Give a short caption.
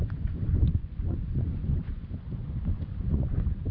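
Wind buffeting the microphone of a camera mounted on a fishing boat: a gusty rumble that rises and falls throughout, with small knocks now and then.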